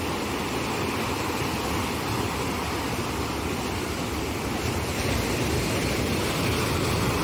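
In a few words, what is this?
ocean waves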